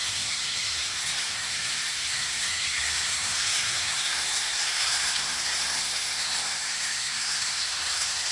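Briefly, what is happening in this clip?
HO-scale model train running on shelf track.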